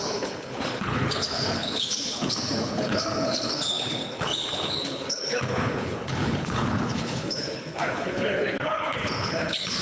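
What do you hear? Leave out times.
Basketball game in a gymnasium: the ball bouncing on the court floor among players' voices, echoing in the large hall.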